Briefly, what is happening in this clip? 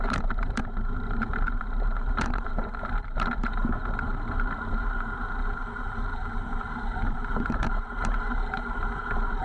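Riding noise of a mountain bike on a rough dirt track, picked up by a camera carried on the ride: a loud, steady rumble with sharp knocks from bumps.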